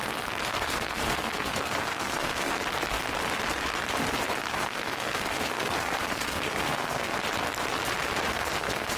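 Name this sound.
rain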